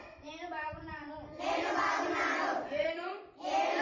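Call-and-response recitation: a single voice says a word, then a group of children repeat it together in chorus, with a second loud chorus near the end.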